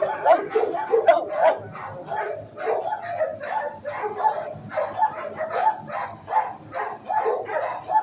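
Dogs in shelter kennels barking continuously, several overlapping barks a second.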